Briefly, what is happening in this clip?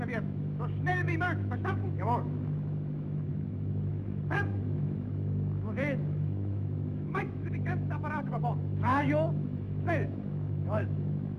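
Steady low drone of airship engines, overlaid by men's short shouted calls.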